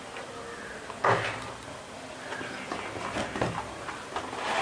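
Small cardboard shipping box handled on a cloth-covered table: a sharp knock about a second in, then light scraping and rustling of cardboard that grows near the end as the lid is worked open.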